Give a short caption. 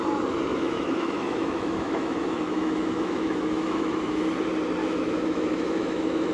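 The four-cylinder diesel engine of a JCB 3DX backhoe loader running steadily under working load.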